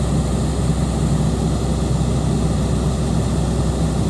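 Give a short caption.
Dasmesh 726 combine harvester running steadily, a deep engine hum under a rushing noise, while its unloading auger pours paddy into a trailer. A quieter machine hum comes first.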